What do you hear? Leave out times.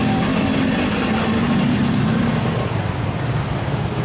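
Road traffic with motorcycle and car engines running.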